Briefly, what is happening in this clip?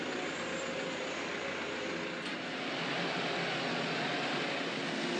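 New Holland T5.120 tractor's diesel engine running steadily while it pulls a manure spreader across a field.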